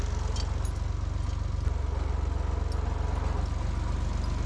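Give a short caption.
International farm tractor engine running steadily.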